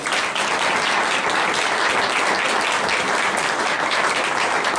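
Audience applauding: a roomful of guests clapping, starting suddenly and holding steady.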